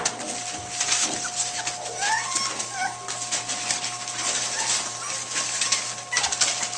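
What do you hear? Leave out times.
A litter of puppies whimpering and yipping now and then as they eat kibble from a metal pan and scuffle about on newspaper.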